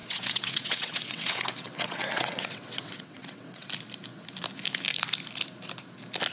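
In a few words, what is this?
foil wrapper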